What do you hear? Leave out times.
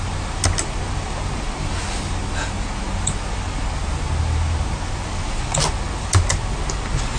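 Computer keyboard keys pressed in scattered clicks, some in quick pairs, with pauses between, over a low steady hum.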